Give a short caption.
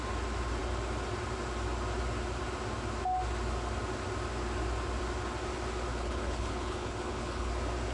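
Steady mechanical hum of a running machine, with a strong low drone and a few faint steady tones.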